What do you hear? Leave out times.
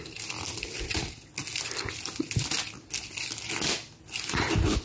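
Gift-wrapping paper crinkling and rustling in irregular crackles as a wrapped present is handled.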